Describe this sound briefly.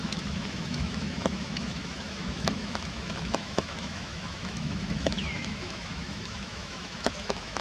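Steady rain falling, with many scattered sharp drops and drips.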